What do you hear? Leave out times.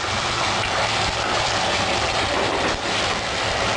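Metal ladle stirring chicken in a stainless-steel pressure cooker pot, scraping and clinking against the pot over a steady sizzle.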